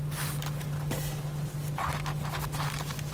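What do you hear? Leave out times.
Soft rustles and brushes of paper and card in the hands, in a series of short bursts, as a handmade paper file case is closed and its twine tie wound around it, over a steady low hum.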